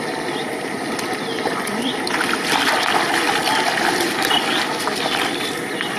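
Bare feet splashing and squelching through shallow muddy water at the edge of a flooded rice field, loudest from about two to three and a half seconds in, over a steady outdoor hiss with faint high chirps.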